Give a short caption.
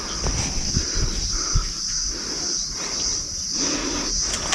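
Insects chirring steadily at a high pitch in the grass.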